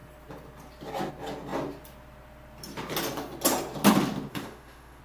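Plastic toy parts being handled and fitted together on a table: scattered clicks, knocks and rubbing, the loudest knock about four seconds in.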